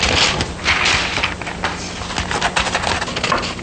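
Scissors cutting paper: soft paper rustling with a string of small, sharp snips.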